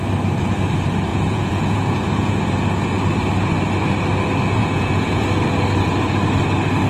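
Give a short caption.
New Holland 8080 combine harvester running steadily under load while cutting and threshing wheat.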